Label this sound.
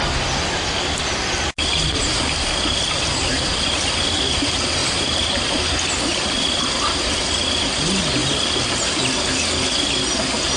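insect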